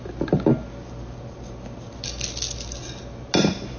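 Handling of a plastic-wrapped pickle and the items on a plate: a soft crinkle of plastic a little past halfway, then one sharp clink against the plate near the end.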